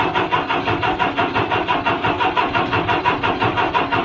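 Broderson crane's engine idling cold with an even pulsing beat, about seven beats a second; the owner expects it to run smoother, "purring better", once it warms up.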